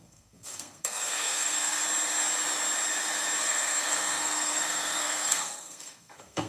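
Handheld heat tool blowing steadily over wet pour paint. It switches on suddenly about half a second in and cuts off about five seconds in, a steady hissing rush with a faint high whine.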